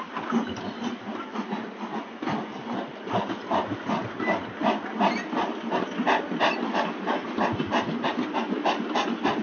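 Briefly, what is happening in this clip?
Steam locomotive working under load: its exhaust beats come quickly and evenly over a hiss of steam.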